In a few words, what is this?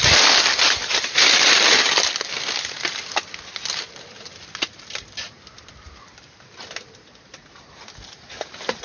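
leaves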